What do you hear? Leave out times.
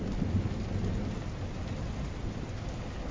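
Steady heavy rain hissing.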